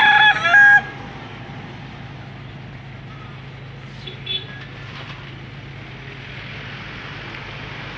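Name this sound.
rooster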